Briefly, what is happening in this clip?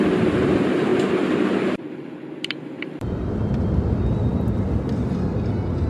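Steady background noise with a low hum, broken by four abrupt cuts where short clips are joined.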